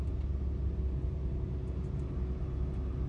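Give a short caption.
Car engine and road rumble heard from inside the cabin.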